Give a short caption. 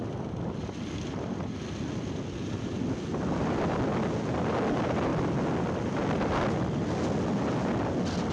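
Wind blowing hard across a phone's microphone on a moving motorcycle: loud, steady, low rumbling noise.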